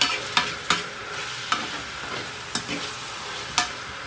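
Mixed vegetables sizzling in a frying pan with a steady hiss while a metal spoon stirs them, clinking and scraping against the pan about seven times at irregular intervals.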